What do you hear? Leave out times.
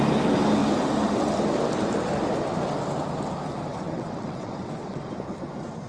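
A semi truck going by on the highway.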